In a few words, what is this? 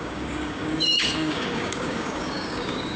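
magpie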